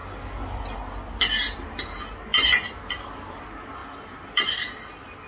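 Metal knife and fork clinking and scraping on a plate as food is cut: about five sharp clinks, the loudest a little under two and a half seconds in.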